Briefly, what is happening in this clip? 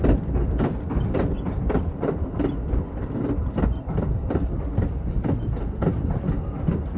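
Running noise of a JR East local train heard from inside the front car.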